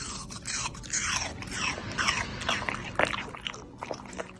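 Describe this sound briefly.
Shiba Inu biting and chewing pieces of fruit: a few single crisp bites.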